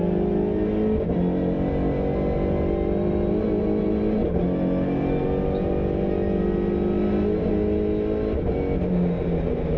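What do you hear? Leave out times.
MINI Challenge race car's engine heard from inside the cockpit under racing load, the revs climbing through each gear and dropping back at the shifts and lifts for corners.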